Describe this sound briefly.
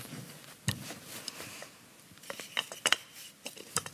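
Wooden rolling pin rolling out dough on a floured wooden table.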